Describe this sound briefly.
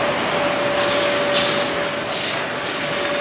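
VR Sr1 electric locomotive hauling a freight train past close by, wheels and wagons rumbling under a steady hum from the locomotive.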